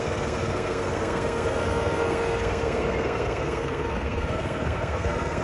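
Motor-driven air propeller pushing an inflatable boat, running with a steady drone and a humming tone that swells slightly about two and a half seconds in.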